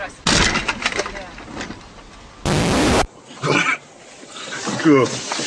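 A loud crash about half a second in, followed by clattering, like something breaking. A short burst of hiss follows, then a voice near the end.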